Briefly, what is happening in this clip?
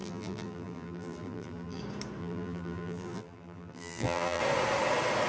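Workshop sounds: a low hum with scattered small clicks and taps.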